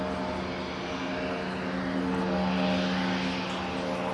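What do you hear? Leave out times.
Antonov An-70's four Progress D-27 propfan engines, with contra-rotating propellers, running as the aircraft climbs away after takeoff: a steady hum of several even tones over a rushing noise.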